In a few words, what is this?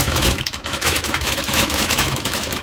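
plastic bag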